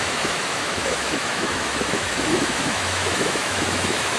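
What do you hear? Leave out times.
Rough sea surf breaking and churning in a steady, unbroken rush of water, with wind buffeting the microphone.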